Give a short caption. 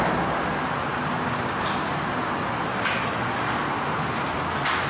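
Steady rumbling noise with a hiss, broken by three brief knocks.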